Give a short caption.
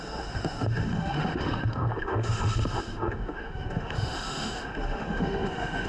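Scuba regulator exhaust bubbles heard underwater.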